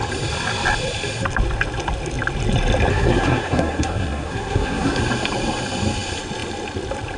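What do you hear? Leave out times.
Scuba regulator breathing underwater.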